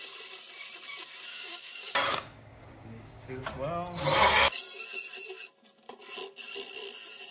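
Cordless drill spinning an abrasive bit inside the cut end of a steel motorcycle frame tube: a steady motor whine with a rasping scrape. It runs in two spells with a pause in the middle.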